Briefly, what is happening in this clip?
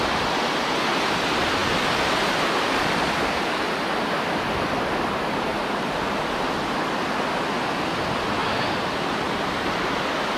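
Surf washing in over a shallow sandy beach: a steady, even rush of breaking waves and foam.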